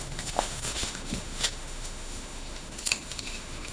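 Wooden double-pointed knitting needles clicking against each other as stitches are knitted: a few faint, sharp clicks about a second apart.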